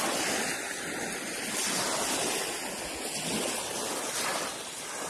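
Small sea waves washing up and breaking on a shelly sand beach, swelling and ebbing every second or two; the loudest wash comes about one and a half seconds in.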